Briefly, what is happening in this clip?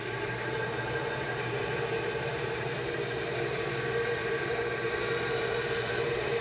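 Rikon bandsaw running, its quarter-inch, six-tooth blade cutting through a thick block of air-dried walnut.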